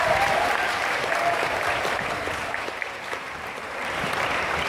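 Large audience applauding, a dense clapping that eases a little about three seconds in and picks up again near the end.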